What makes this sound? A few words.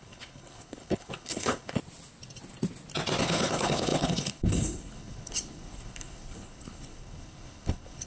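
pistol parts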